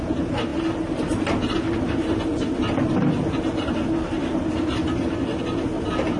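Olive oil mill machinery running: a steady hum with irregular clicking and knocking, and one louder knock about two and a half seconds in.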